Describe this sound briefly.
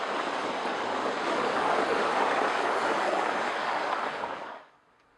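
Jeep Wrangler's tyres splashing and churning through shallow flowing water on a flooded track as it drives past, growing louder as it nears.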